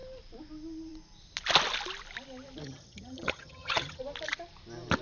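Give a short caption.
Water sloshing and splashing against a small boat.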